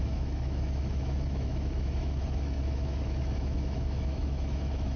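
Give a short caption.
Helicopter engine and rotor running steadily in cruise flight, a loud constant drone heard from inside the cabin.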